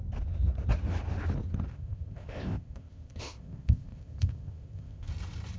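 Low, steady road and engine rumble inside a moving car's cabin, with a few brief rustling noises.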